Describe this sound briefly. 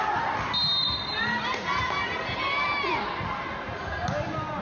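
Spectators chattering and shouting around a volleyball court.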